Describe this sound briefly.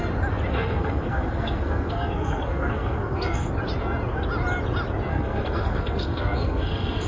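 Geese honking now and then, with small birds chirping, over a steady low rumble.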